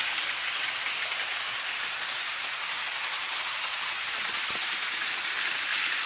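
Steady hiss of an HO scale model train running along the track, growing a little louder near the end.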